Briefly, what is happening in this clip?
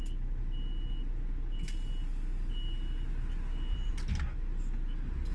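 City bus running, heard from on board: a steady low engine and road rumble with a few knocks and rattles.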